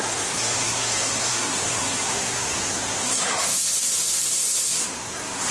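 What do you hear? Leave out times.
TRUMPF laser cutting machine cutting metal: a steady machine hum and hiss.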